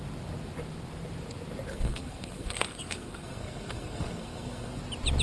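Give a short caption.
Small songbirds at a plastic seed feeder.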